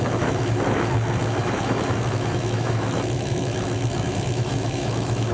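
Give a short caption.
A steady low engine drone with a wash of noise over it.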